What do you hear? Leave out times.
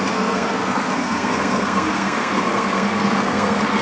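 O scale model train running along the track, heard from a camera riding on it: a steady mechanical running noise of the drive and the wheels on the rails, getting slowly louder.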